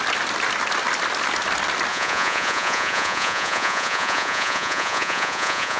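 Audience applauding: many people clapping steadily in a dense, even stream.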